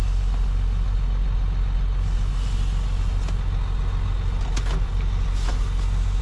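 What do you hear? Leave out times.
Semi-truck tractor's diesel engine running with a steady low rumble.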